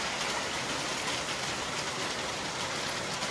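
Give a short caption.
Hail mixed with heavy rain pelting down on concrete paving and a garden: a loud, steady, dense patter of countless small hailstone and raindrop impacts.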